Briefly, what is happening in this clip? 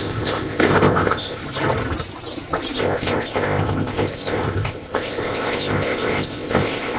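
Short, high, falling bird chirps repeat over a busy run of knocks and clicks.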